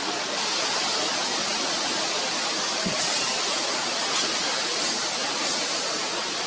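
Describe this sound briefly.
Steady, even background hiss.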